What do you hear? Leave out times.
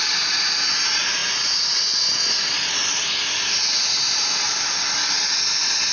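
SkyWest CRJ200 regional jet's two rear-mounted GE CF34 turbofans running at taxi power as the jet rolls past: a steady high-pitched turbine whine over a hiss.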